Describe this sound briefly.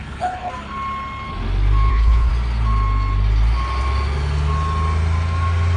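Dump truck engine running and revving up in several surges.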